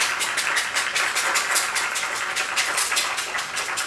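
Hands clapping quickly and steadily, about six sharp claps a second.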